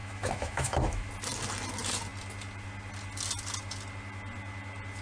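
Box contents being handled: a few light clicks, then a sharp knock about a second in, followed by soft rustling.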